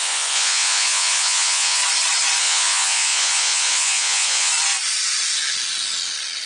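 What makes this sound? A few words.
angle grinder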